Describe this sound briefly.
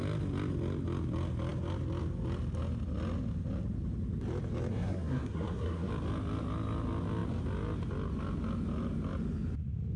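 ATV engines idling and revving up and down over and over as the quads claw through a muddy gully, several engines overlapping.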